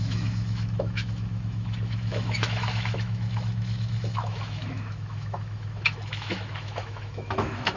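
A boat motor's steady low hum, slowly fading, with water splashing and a few sharp knocks, the loudest near the end.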